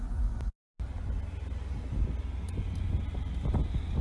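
Loud, steady low rumble of road and rolling noise with wind buffeting a phone microphone, broken by a short silent gap about a second in.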